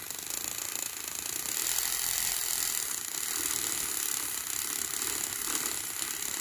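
Battery-operated handheld milk frother running steadily, its small motor whirring as the wire whisk spins in heated almond milk.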